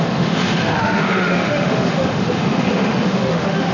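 A lamb bleating: one long, wavering call starting about half a second in, with a fainter bleat about three seconds in, over the steady murmur of the arena.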